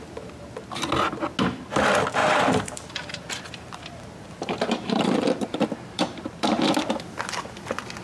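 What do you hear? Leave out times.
Hard plastic clicking and clattering as a reacher grabber's jaws close on small plastic toy bins and the bins are dropped into a larger plastic bin, in irregular knocks.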